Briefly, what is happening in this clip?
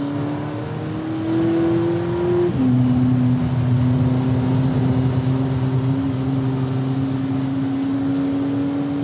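Volkswagen Polo GTI (AW) 2.0 TSI turbo four-cylinder heard from inside the cabin, pulling hard with revs climbing.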